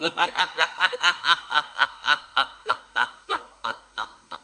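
A man's drawn-out laugh: a run of quick 'ha' pulses, about five a second, that trails off and fades near the end.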